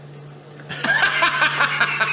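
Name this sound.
laughter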